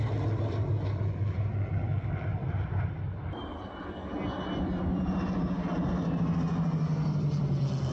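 Two P-51 Mustangs' Packard Merlin V-12 piston engines with an F-35A Lightning II jet in a formation pass overhead: a loud steady propeller engine drone whose pitch falls twice as the aircraft go by. A thin high whine joins in about three and a half seconds in.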